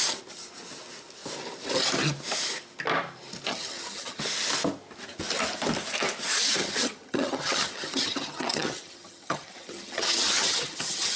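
Cardboard shipping box being opened by hand: flaps pushed back and an inner product box slid out, a run of irregular cardboard scrapes and rubs.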